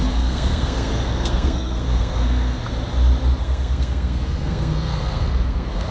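Diesel engine of a camouflaged Mercedes-Benz prototype truck rumbling steadily as it drives past pulling a box trailer, amid road traffic.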